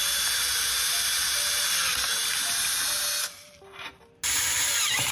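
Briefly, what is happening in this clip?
Cordless drill with a twist bit boring through the plastic shell of a DJI Phantom 3 drone.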